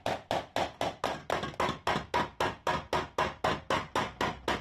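Hammer beating a thin copper disc into a hollow in a wooden dishing block, raising the centre of a lampshade: about four even blows a second, each with a short metallic ring, stopping shortly before the end.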